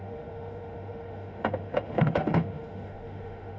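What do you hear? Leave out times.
Handling noise: several clusters of short knocks and clicks.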